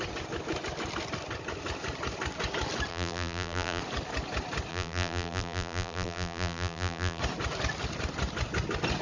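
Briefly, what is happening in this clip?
Single-cylinder diesel engine of a two-wheel walking tractor chugging steadily under load with a rapid, even beat, with a few sharp knocks scattered through.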